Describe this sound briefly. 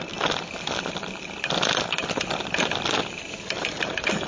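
Specialized Stumpjumper mountain bike riding a dirt and leaf-covered singletrack, heard through its frame: tyres crunching over the trail, with many sharp rattles and knocks from the bike as it hits bumps.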